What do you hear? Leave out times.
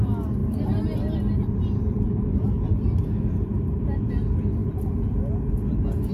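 Steady cabin hum of a Boeing 737 MAX 8 taxiing, heard from inside the passenger cabin.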